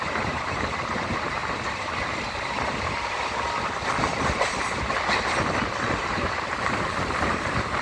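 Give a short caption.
Passenger express train running along the track: a steady noise of wheels on the rails.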